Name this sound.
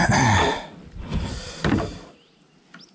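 kayak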